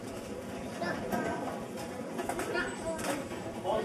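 Murmured chatter of a seated audience in a hall: several voices talking quietly and overlapping, with a brief louder sound right at the start.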